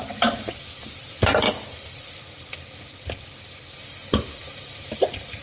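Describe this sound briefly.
Single-serve personal blender blending ice cream for a milkshake.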